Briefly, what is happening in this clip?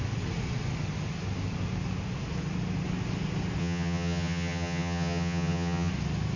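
A steady low engine rumble runs throughout, holding level the whole time, with a faint hiss over it.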